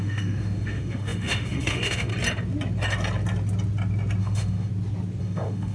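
Hot Wheels blister-card packages being handled and shifted on store pegs: scattered light clicks and crinkles of cardboard and plastic, heaviest in the middle, over a steady low hum.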